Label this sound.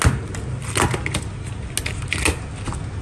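clicks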